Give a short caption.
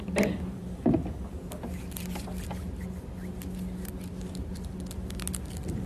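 Scattered clicks, taps and small handling noises of long acrylic nails on a clear plastic container.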